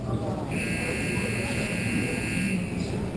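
Rink scoreboard buzzer sounding once, a steady, unwavering tone lasting about two seconds and starting about half a second in, heard over the low echoing noise of the hall.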